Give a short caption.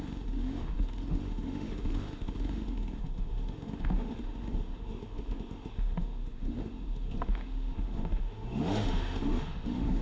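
Dirt bike engine revving in short bursts at low speed, its pitch rising and falling.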